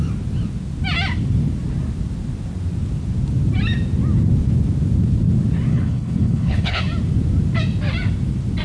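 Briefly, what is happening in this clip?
Birds calling in short, scattered honking calls, with a quick run of several calls later on, over a steady low rumble.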